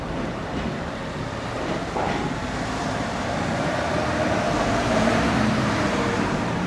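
Small cars driving slowly over a railway level crossing one after another, engines running and tyres on the road, with a single sharp knock about two seconds in; engine noise builds as a kei car approaches toward the end.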